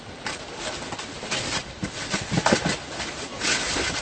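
Thin plastic bag rustling and crinkling in quick, irregular bursts as a packed item is pulled out of its wrapping. A few short low tones sound about two and a half seconds in.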